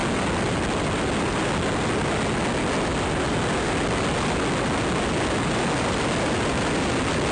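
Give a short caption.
Steady rush of airflow over the onboard camera's microphone on a model motor glider in flight.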